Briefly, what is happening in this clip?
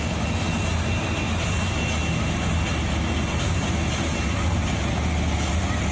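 Monster truck engines running with a steady, deep low rumble, the nearest being Bigfoot's as it rolls slowly at low throttle.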